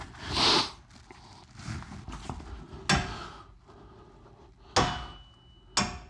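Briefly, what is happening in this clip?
Sledgehammer blows on the striking wrench of an OTC hub puller, driving a rust-seized CV axle out of a rear wheel hub. A few spaced strikes come first.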